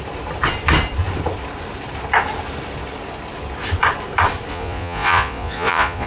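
Kitchen knife chopping butternut squash into cubes on a wooden cutting board: about eight separate, irregularly spaced knocks of the blade striking the board.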